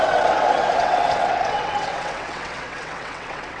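Theatre audience applauding and cheering in reply to a greeting from the stage, loudest in the first second or two and then slowly dying down.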